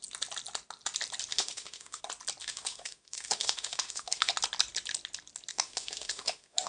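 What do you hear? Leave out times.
A lidded container of slime powder, glitter and water being shaken hard by hand: a fast, continuous rattling and sloshing.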